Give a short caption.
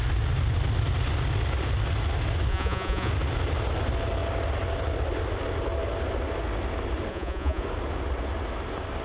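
GE90 turbofan engines of a Boeing 777 running at takeoff thrust during the takeoff roll: a loud, steady noise with a deep rumble underneath and spray hissing off the wet runway.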